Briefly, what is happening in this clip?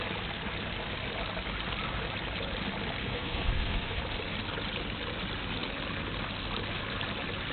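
Steady trickle of running water over a low, steady hum.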